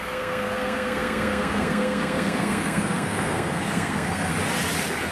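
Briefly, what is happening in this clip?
Diesel passenger train passing close at speed.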